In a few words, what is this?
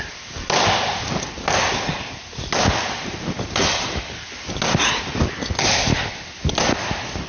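bar on heavy bag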